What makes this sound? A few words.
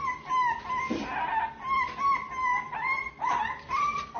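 puppy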